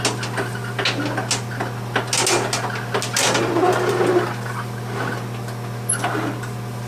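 Knocks, rattles and scraping from a heavy industrial sewing machine table, with the machine head on it, as it is pushed across the floor. The loudest clatter comes about two to four seconds in, over a steady low hum.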